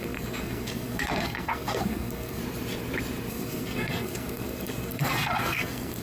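A plastic spork stirring through a bowl of noodle soup, scraping and knocking against the bowl in short bursts, about one and a half seconds in and again around five and a half seconds in.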